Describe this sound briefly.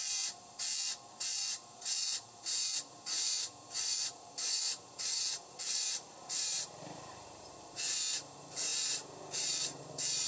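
Small motor-driven grinder running while a handsaw's teeth are sharpened on it one by one.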